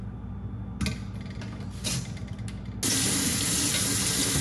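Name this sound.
water tap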